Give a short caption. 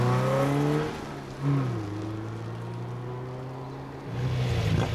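Rally car engines launching from a gravel stage start.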